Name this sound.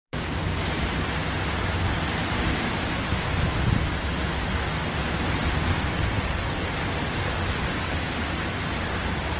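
bird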